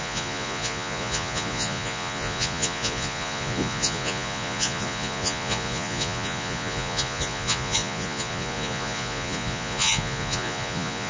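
Close-miked mukbang eating sounds: chewing and wet mouth clicks, irregular and faint, several small ticks a second. A louder smack comes just before ten seconds in, and a short cluster near the end as a handful of fried rice goes into the mouth.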